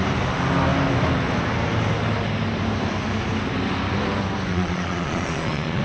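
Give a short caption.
Engines of several small sedan race cars running hard around the track, their revs rising and falling as they lap.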